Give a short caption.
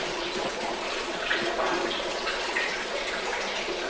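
Water running steadily from the spouts of a stone wall fountain and splashing into its basin.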